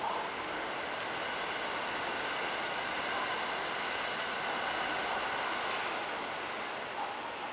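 Steady indoor background noise: an even hiss with faint steady whining tones, a little louder through the middle.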